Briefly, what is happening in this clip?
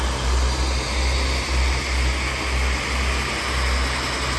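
A DB Regio Alstom Coradia LINT diesel multiple unit passing close by: a low engine drone and the noise of wheels on rails. It fades as the train pulls away.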